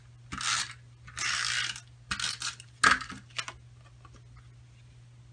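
A tape-runner adhesive dispenser drawn across cardstock several times in short rasping, ratchety strokes, followed by a sharp click about three seconds in.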